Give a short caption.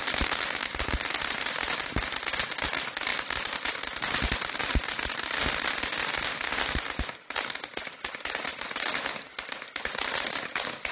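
TNT Fireworks Crypto ground fountain burning: a steady spray hiss packed with dense crackling pops.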